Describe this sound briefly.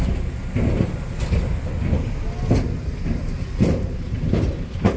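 A vehicle running with a steady low rumble and irregular knocks and rattles as it crosses a steel truss bridge.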